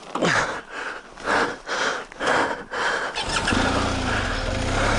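Irregular knocks and scrapes as a fallen BMW GS adventure motorcycle is hauled back upright, then about three and a half seconds in its boxer-twin engine starts and runs at a steady idle.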